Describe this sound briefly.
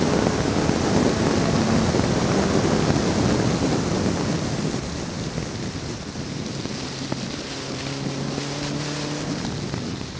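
Ford Zetec four-cylinder engine of a Westfield sports car running at speed, heard from the open cockpit with heavy wind noise on the microphone.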